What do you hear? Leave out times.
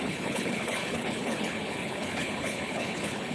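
Passenger train coaches rolling past with a steady rumble, their wheels clicking irregularly over rail joints.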